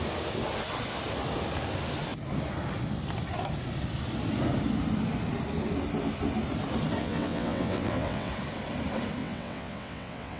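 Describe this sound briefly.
High-pressure washer jet hissing steadily as it blasts water against an old Mercedes-Benz tipper truck's tyres, rear axle and chassis.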